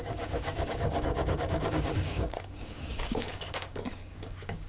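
Tip of a squeezed plastic glue bottle dragged along kraft cardstock while laying a bead of glue: a rapid, scratchy rubbing for about two and a half seconds, followed by a few light clicks and taps as the card and bottle are handled.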